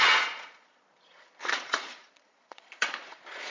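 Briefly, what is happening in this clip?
Scattered knocks, scrapes and rustles of someone moving through a room cluttered with boards and debris.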